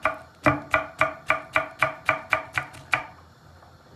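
A kitchen knife slicing green peppers on an end-grain wooden cutting board: a steady run of knocks, about four a second, as the blade hits the wood. It stops about three seconds in.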